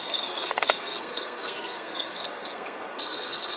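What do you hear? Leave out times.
Wild birds calling over a steady outdoor hiss: scattered high chirps.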